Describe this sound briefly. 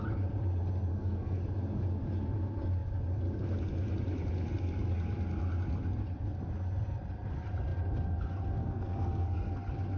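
Toboggan sled running fast down a stainless steel trough: a steady low rumble, with a thin whine that wavers and slowly sinks in pitch.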